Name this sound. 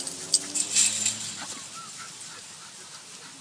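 dog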